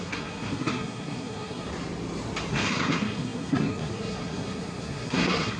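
A long wooden paddle stirring thick dal in a large metal pot: swishing, scraping strokes about every two seconds, with a sharp knock of wood on metal about three and a half seconds in, over a steady low rumble.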